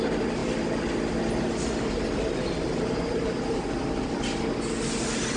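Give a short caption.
R46 subway train rolling slowly into the station past the platform: a steady rumble of wheels and running gear with a low mechanical hum, and a few faint clicks.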